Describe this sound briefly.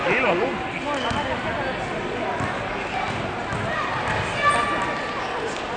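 Basketball bouncing on a hard sports-hall court amid the voices of children and spectators.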